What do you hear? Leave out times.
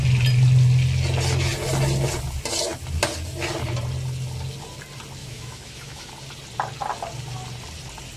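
Chicken caldereta simmering in an aluminium pot over a gas burner, with a steady low rumble and light bubbling hiss.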